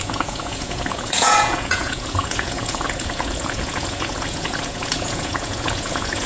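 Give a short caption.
Chicken simmering in coconut-milk chilli sauce, bubbling faintly and steadily in a non-stick wok.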